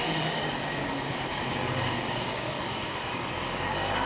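Vintage Ski-Doo snowmobile's two-stroke engine running while riding over snow, easing off a little about three seconds in and then picking back up.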